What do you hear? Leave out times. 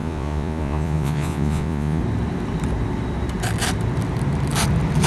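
Metal spoon scooping and scraping into the flesh of a halved watermelon.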